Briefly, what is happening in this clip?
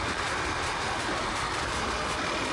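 KTM RC 200 single-cylinder motorcycle running at steady road speed, heard from the rider's seat with wind rushing over the microphone.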